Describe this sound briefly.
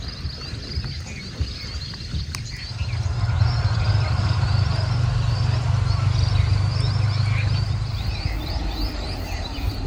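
Countryside ambience of insects chirping.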